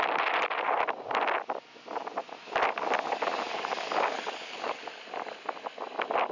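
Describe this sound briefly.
Wind buffeting an outdoor microphone in irregular gusts.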